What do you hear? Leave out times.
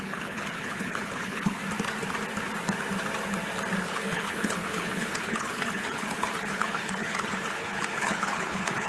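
H0-scale model freight train of hopper wagons rolling along the track: a steady, fast clicking clatter of small metal wheels on the rails and rail joints.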